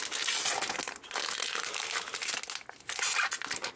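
Foil wrapper of a Pokémon Primal Clash booster pack crinkling and tearing as it is opened by hand, in crackly bursts with two short pauses.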